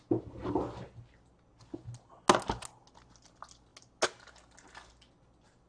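Trading cards and rigid plastic card holders being handled on a tabletop: a rustling, scuffing stretch, then several sharp clicks and snaps, typical of magnetic one-touch card holders being snapped shut.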